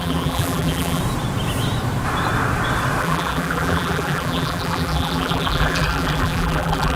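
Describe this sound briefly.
Outdoor forest ambience with many small birds chirping over a steady low background hiss. The background changes character several times.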